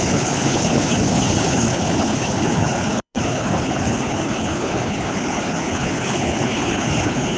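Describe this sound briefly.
Sea surf breaking on a sandy beach: a steady wash of noise that swells and eases slowly.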